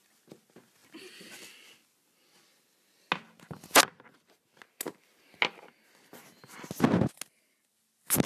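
A first aid pouch and its clip being handled: a soft rustle, then a string of sharp clicks and knocks, the loudest about three and a half seconds in, with a short scrape near the end.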